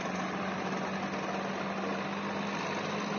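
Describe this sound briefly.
Diesel engines of an Eicher 5660 and a Swaraj tractor running steadily under heavy load as the two tractors pull together to free a stuck tractor.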